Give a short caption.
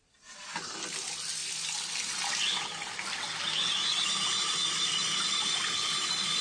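Water running from a bathroom sink tap into a ceramic basin.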